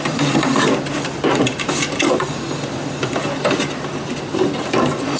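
Light plastic clicks and taps from hands handling an inkjet printer's ink-line tubing and carriage, with two sharper clicks near the end.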